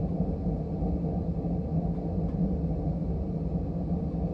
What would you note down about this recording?
hum and rattle of a big water heater.